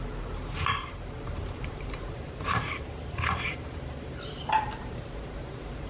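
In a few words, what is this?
knife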